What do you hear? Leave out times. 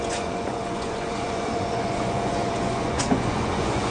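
Electric tram standing at a stop with a steady electrical whine, and a few knocks early on as passengers step aboard.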